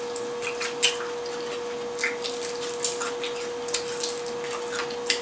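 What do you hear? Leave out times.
Eating sounds of fried chicken: scattered soft crunches and wet mouth clicks of chewing and of meat being pulled off the bone, over a steady faint tone.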